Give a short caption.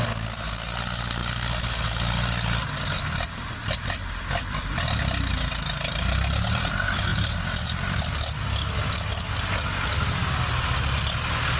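Ford tractors' diesel engines running hard through loud exhaust pipes, the note rising and falling with load as they pull a disc harrow and push soil.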